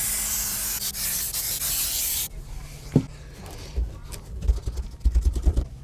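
Aerosol spray adhesive hissing from a can onto the back of a carpet piece in one long spray that cuts off suddenly about two seconds in. Then come quieter rustling and soft bumps as the carpet is handled and pressed down.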